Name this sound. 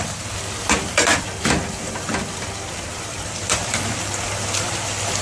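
stirring spoon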